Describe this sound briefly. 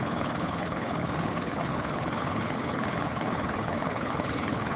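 Fishing boat's inboard engine running steadily under way.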